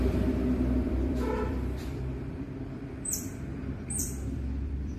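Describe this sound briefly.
Baby squirrels giving short, very high-pitched squeaks, about six of them scattered through, each dropping quickly in pitch.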